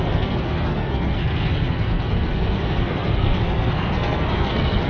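Steady diesel locomotive running and rail noise as a short rake of passenger carriages rolls slowly through the yard.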